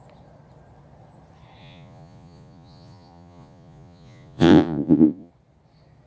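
Potato digging with a garden fork: about four and a half seconds in, one loud knock followed by a quick rattle of three or four smaller knocks, over faint outdoor background.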